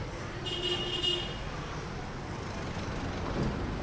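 Street traffic on a busy road, with motorbike and car engines passing steadily. A short, shrill tone sounds about a second in.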